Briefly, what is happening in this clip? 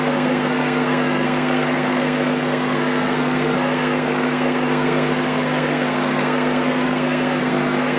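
Steady electrical hum with a hiss beneath it, unchanging throughout: the room tone of a running mains-powered appliance.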